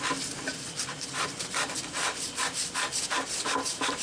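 Large threaded nut on a 1970s floor jack's hydraulic cylinder being spun off by hand, its threads rasping in short repeated strokes, about two or three a second, a little louder in the second half.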